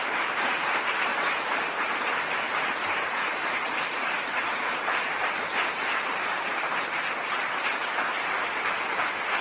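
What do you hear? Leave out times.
Audience applauding.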